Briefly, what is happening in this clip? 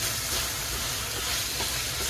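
Squid pieces sizzling in a hot frying pan, stirred with a wooden spatula that now and then taps and scrapes against the pan.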